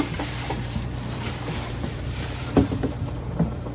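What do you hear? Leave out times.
Plastic air-pillow packing and cardboard rustling as a canner is unpacked from its box.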